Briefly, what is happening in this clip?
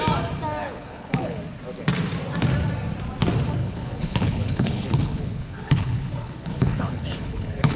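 Basketball game sounds in an echoing gym: a ball bouncing on the hardwood floor, short high sneaker squeaks, and voices of players and spectators calling out.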